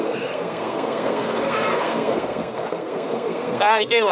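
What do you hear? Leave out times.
Honda Rebel 250 motorcycle cruising at highway speed: steady wind rush on the microphone over the drone of the engine.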